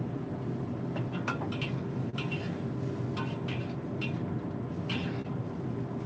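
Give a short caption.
Stir-frying in a pan.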